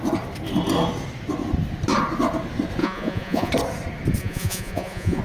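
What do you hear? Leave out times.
Irregular light clicks and knocks of a satellite dish's painted steel mounting bracket and fittings being handled and fitted together by hand.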